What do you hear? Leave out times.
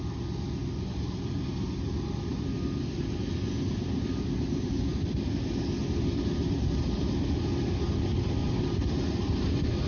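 Loaded coal train rolling past close by: a steady, heavy rumble of steel wheels on rail.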